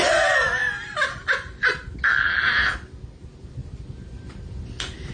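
A woman's voice making a few short wordless sounds in the first half, over a steady low room hum, with a single sharp click later on.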